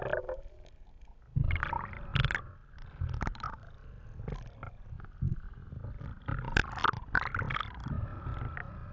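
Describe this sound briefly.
Muffled underwater noise picked up by a submerged camera.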